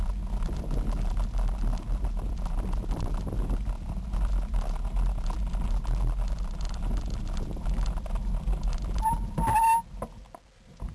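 Wind rumble on the microphone and tyre noise from a bicycle rolling along a dirt trail. About nine and a half seconds in there is a brief high squeal, then the rumble drops away sharply to a quieter stretch with a few light clicks.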